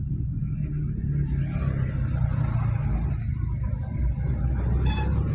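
A car driving along a busy road: a steady low rumble of engine and tyre noise, with traffic noise swelling about one and a half seconds in. A brief high note sounds about five seconds in.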